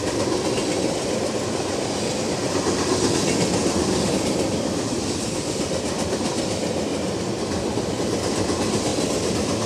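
Freight train cars carrying open-top containers rolling past at speed, their steel wheels running on the rails in a steady, continuous rush of noise with faint repeated clicks. It is a little louder about three and a half seconds in.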